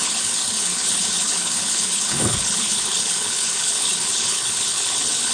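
Tap water running steadily into a stainless-steel kitchen sink, with one dull knock about two and a half seconds in.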